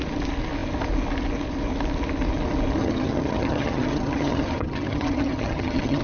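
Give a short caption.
Mountain bike rolling fast along a gravel fire road: a steady hum and hiss of knobbly tyres on the gravel.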